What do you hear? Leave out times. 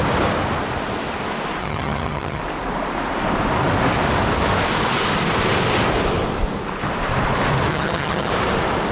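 Surf breaking on the shore.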